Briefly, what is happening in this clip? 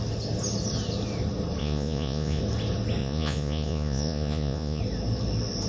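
Outdoor ambience of scattered bird chirps, many short calls sliding down in pitch.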